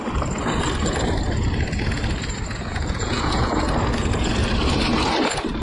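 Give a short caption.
Riding noise from a hardtail mountain bike on a leaf-covered dirt trail: tyres running over dry leaf litter and roots.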